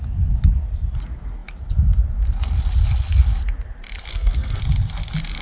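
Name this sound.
fishing reel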